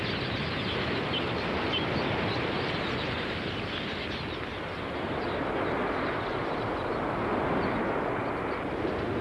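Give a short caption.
A vast flock of red-billed queleas in flight: a continuous rushing noise of countless wingbeats, swelling and easing, with many small high chirps scattered through it.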